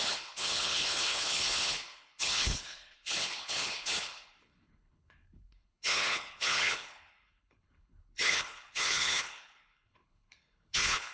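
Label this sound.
air blow gun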